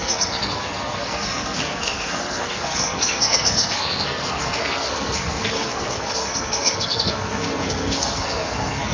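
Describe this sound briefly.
High-pitched bird calls.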